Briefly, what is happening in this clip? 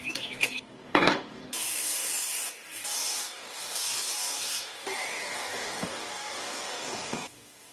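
A pencil scratches marks on plywood, with a couple of sharp clicks.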